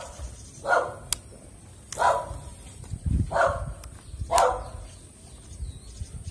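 A dog barking: five single barks, roughly one a second, stopping about four and a half seconds in.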